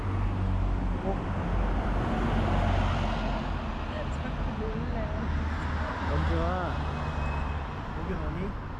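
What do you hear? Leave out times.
Road traffic on a city street: motor vehicles running and passing.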